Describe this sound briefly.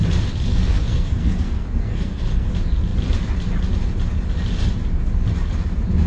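London bus on the move: a steady low engine drone with road rumble, the hum holding about the same pitch throughout.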